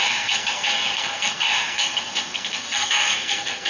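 A dog huffing and rustling on bedding as it roots excitedly at bracelets: a run of short, irregular breathy bursts.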